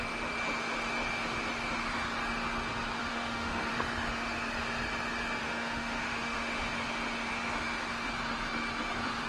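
ILIFE robot vacuum cleaner running: a steady motor whir with a thin, constant whine over a low hum.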